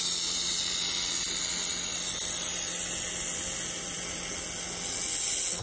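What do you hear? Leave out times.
Handheld fiber laser welding gun running a bead along a sheet-metal T-joint, with a steady high hiss.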